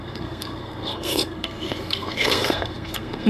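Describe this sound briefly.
Metal fork scraping and clicking against a wooden plate as the last scraps of pasta are picked up, with chewing in between.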